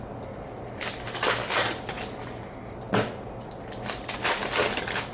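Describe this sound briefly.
Trading cards being handled and sorted by hand.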